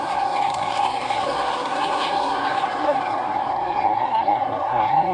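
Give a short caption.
Twin-shaft shredder running with a steady motor and gearbox whine while its toothed cutter discs crunch and crack through coconut shell halves.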